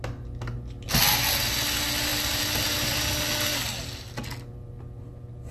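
Small cordless electric screwdriver running steadily for about three seconds, backing a screw out of a laptop's plastic bottom case. It starts sharply about half a second in, then winds down and stops, with a few light clicks from handling around it.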